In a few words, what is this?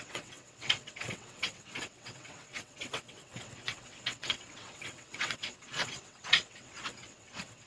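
praying mantis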